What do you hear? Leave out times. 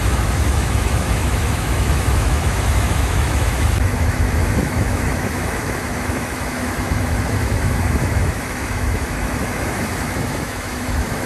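Steady rumble and rushing noise at the stern of a moving motor ship: the engines' drone with the churning propeller wake and wind over the deck.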